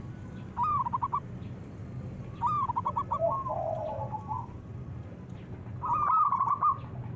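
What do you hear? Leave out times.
Zebra dove (perkutut) singing.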